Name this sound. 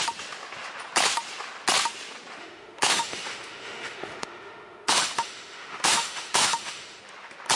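rifle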